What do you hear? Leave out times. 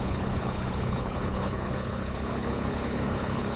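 ATV engine running steadily at an even cruising speed, over a constant rush of tyre and wind noise.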